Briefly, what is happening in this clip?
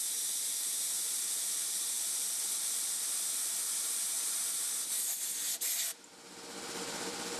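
CNC milling machine cutting a cam groove in a brass disk with a 1/16-inch end mill, under a loud, steady hiss from the air nozzle blowing on the cut.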